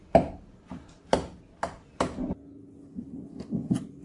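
Butter knife knocking against a glass mixing bowl as it cuts and folds wet soda bread dough: a handful of sharp, irregular clinks with fainter ticks between, the loudest near the end.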